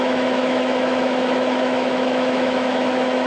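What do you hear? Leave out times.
Hakko soldering smoke absorber (fume extractor fan) running steadily: a constant motor hum with a whir of moving air, unchanging in pitch or level.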